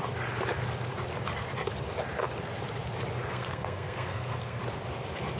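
Footsteps of a person and a large dog walking on asphalt: a few scattered sharp taps and clicks over a steady low background noise.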